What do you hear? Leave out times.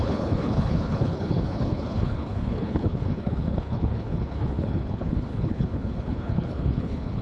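Motorcycle engine running at road speed with wind rushing over the microphone. The engine note rises and falls a few times with the throttle.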